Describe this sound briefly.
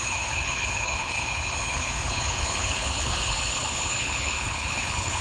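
Jet engine of a jet-powered show vehicle running at full power, with a steady roar and a high turbine whistle.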